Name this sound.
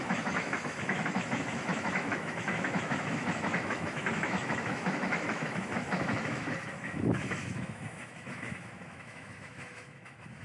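train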